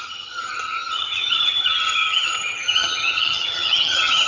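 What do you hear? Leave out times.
A flock of small birds chirping and calling together: many short, overlapping high chirps, with one note repeated over and over underneath.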